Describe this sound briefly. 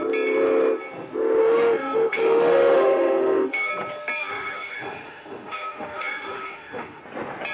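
Steam locomotive No. 97, a 2-8-0 Consolidation, hissing steam steadily.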